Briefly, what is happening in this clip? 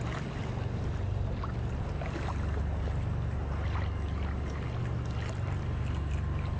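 A steady low motor rumble with even water noise and light splashes over it.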